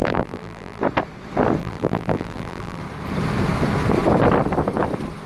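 Wind buffeting the microphone in irregular gusts over the steady rumble of a moving vehicle. The rushing noise grows fuller about halfway through.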